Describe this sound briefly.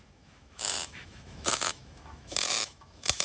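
A MIG welder laying quick tack welds.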